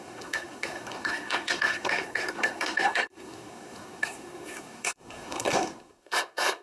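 Boiled shallots, garlic, fingerroot and dried chillies tumbling into the clear plastic bowl of an electric food chopper: a rapid clatter of many light knocks against the plastic. Then a fork scraping fish flesh off a metal bowl, a few scattered clicks, and a louder knock as the chopper's lid is set on.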